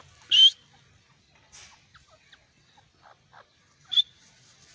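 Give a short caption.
Grey francolin calling.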